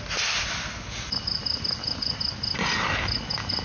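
A cricket trilling in fast, even pulses on one high note, starting about a second in, with a short break near three seconds. Two short bursts of noise, about half a second in and near three seconds, are the loudest sounds.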